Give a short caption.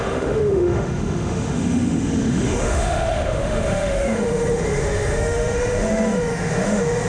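ImpulseRC Reverb 5-inch FPV quadcopter, its T-Motor F40 Pro motors and three-blade props whining, the pitch rising and falling with throttle.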